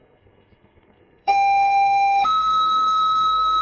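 Two-tone sequential pager alert sent over a fire dispatch radio channel and heard through a scanner: about one and a half seconds in, a loud lower tone sounds for about a second, then switches straight to a higher tone held steady. The tones set off the pagers of the fire investigators being paged.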